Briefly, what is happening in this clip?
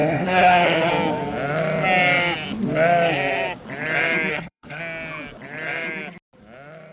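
Sheep bleating, several wavering calls overlapping one after another.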